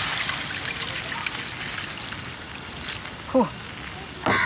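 Water poured into a hot wok of fried pork, the sizzle quickly dying away to a faint steady hiss. Two short sounds falling in pitch come near the end.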